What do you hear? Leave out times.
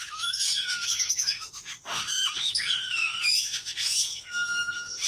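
A mixed flock of small aviary birds chirping and calling together: a near-continuous chatter of high chirps, squawks and trills, with brief lulls.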